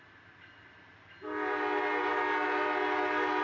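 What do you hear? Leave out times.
Locomotive horn sounding the grade-crossing signal: two long blasts, a short one and a final long one, a chord of several tones. A low steady train rumble runs beneath and between the blasts.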